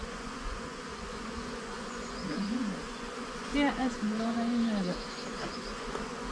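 Honeybees buzzing around an open hive while its frames are lifted out: a steady hum from the colony, with two louder buzzes that rise and fall in pitch partway through as bees fly close.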